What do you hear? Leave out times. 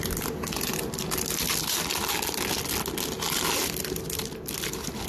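Foil wrapper of a 1991-92 Pro Set hockey card pack crinkling and tearing as it is torn open by hand.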